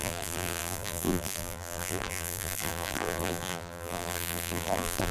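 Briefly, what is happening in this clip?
A cardboard case of trading-card boxes being handled and opened.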